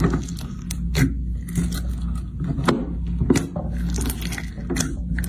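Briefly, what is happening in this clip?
Fingers pressing and squishing slime packed with white foam beads in a plastic tub, giving a crackling, crunchy sound.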